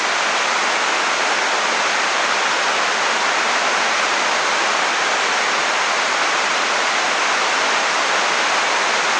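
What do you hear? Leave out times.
Heavy rain falling on a greenhouse roof of 80-micron UV plastic sheeting, a steady dense hiss with no let-up.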